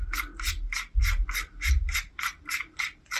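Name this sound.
lock ring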